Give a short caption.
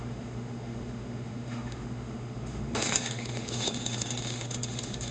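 Iced drinks being made in tall glasses: ice cubes clinking as a drink is stirred, and liquid poured over ice.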